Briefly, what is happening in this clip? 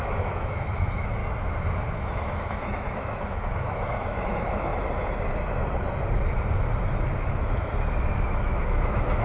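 Train passing close by: a loud, steady rumble of wheels on rail.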